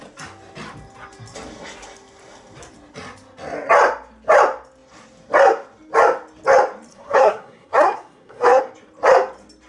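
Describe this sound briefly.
Golden retriever barking at a fox on the TV.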